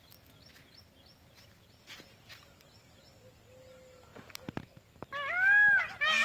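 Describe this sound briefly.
Indian peafowl calling.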